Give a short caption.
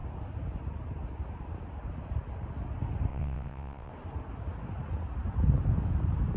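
Wind on the microphone.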